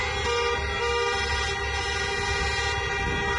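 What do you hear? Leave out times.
Many car and truck horns honking at once in a show of support: long held blasts overlapping one another, with runs of short repeated toots, over a low rumble of vehicles.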